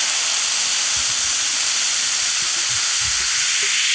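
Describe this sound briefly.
A can of Coca-Cola Light clicks open.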